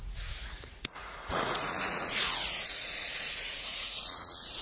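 Steady hissing of burning firecrackers, starting about one and a half seconds in after a sharp click. A loud whistle sets in at the very end.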